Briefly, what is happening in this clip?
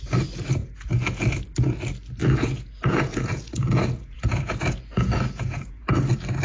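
Stone pestle grinding and crushing wet green-chilli and tomato paste in a stone mortar (cobek and ulekan).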